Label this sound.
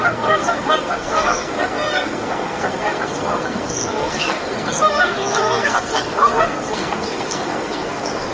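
goose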